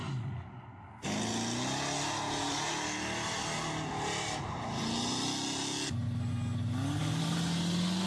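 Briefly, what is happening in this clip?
V8 engines revving and accelerating hard, the engine note climbing and dropping again and again as the gears change.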